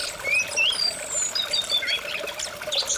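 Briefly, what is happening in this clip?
Many small wild birds chirping and calling in quick, overlapping bursts over running water, with a steady low tone underneath. It is a bird-lure and water-sound recording played to calm caged songbirds.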